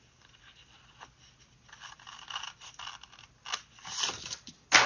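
Paper stickers being handled on a planner page: near quiet at first, then light rustling and scraping with a few short sharp snaps, the loudest about five seconds in.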